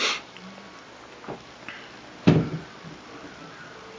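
Two short sniffs in a quiet small room, one at the start and a sharper one about two and a half seconds in, with a couple of faint clicks between them.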